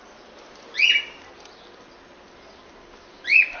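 A short, high whistle-like animal call that holds briefly and then drops in pitch, heard about a second in and again near the end.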